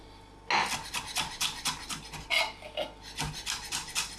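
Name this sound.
knife chopping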